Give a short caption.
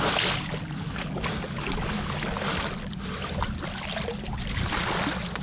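Rustling of a magnet-fishing rope being coiled and cast into a river, over a steady low rumble.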